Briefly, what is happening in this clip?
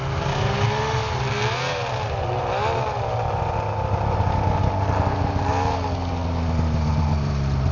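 Arctic Cat Crossfire 600 snowmobile's two-stroke engine revving up and down over and over.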